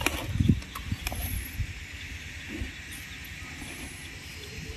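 Water buffalo grazing: quiet tearing and rustling of grass. There are a few soft knocks in the first second, then a faint steady hiss.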